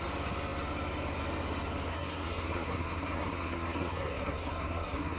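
John Deere Z920A zero-turn mower's engine idling steadily, a low even hum with a fast regular pulse.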